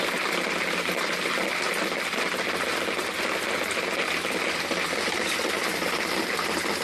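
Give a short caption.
Steady rain falling, an even crackling hiss that neither pauses nor changes.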